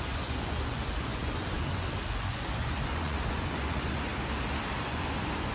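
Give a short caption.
Steady hiss of falling rain mixed with the low rumble of city traffic on wet roads.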